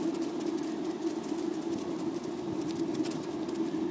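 Skateboard wheels rolling steadily over pavement while being towed along: a continuous rumble with many small scattered ticks over it.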